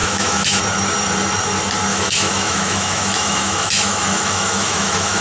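Handheld butane lighter's igniter clicking as candles are lit: three sharp clicks about a second and a half apart, with a couple of fainter clicks between, over a faint steady hum.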